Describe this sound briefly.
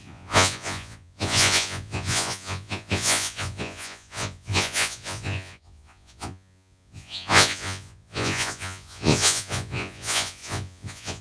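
Slime pressed and squished by hand.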